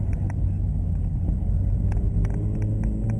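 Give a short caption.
Subaru BRZ's 2.0-litre flat-four engine heard from inside the cabin while the car is driven hard. The revs rise and fall again and again as the driver accelerates and lifts between turns.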